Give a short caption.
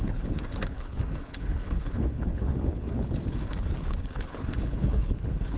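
Mountain bike rolling fast down a dry dirt trail: a steady low rumble of wind and tyres on dirt, with frequent irregular clacks and rattles from the bike jolting over bumps.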